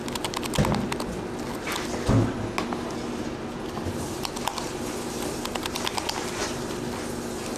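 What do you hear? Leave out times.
Plastic spatulas stirring and scraping buttercream in plastic cups.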